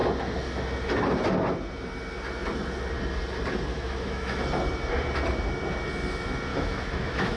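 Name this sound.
train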